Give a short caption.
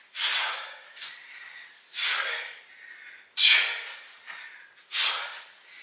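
A man's short, forceful breaths under exertion during kettlebell reps.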